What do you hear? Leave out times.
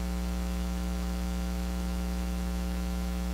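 Steady electrical mains hum, a low buzz with evenly spaced overtones, over a faint hiss that does not change throughout.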